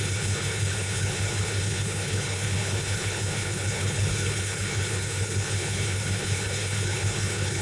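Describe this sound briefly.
Steady, loud drone of a vacuum excavator's engine and vacuum running, powering a hydraulic mini core drill as its diamond core bit cuts into asphalt, with a constant rush of air through the suction hose.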